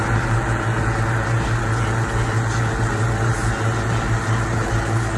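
Engine-driven balloon inflation fans running steadily: a low engine hum with a rushing of air over it.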